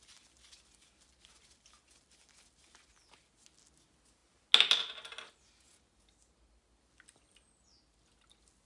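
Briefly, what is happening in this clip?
Gloved hands handling and opening a metal can of engine flush with a plastic cap.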